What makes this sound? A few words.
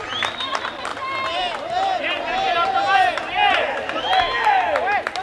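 shouting voices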